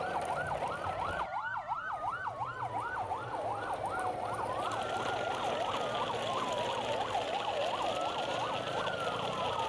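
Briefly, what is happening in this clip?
Siren wailing, its pitch rising and falling slowly.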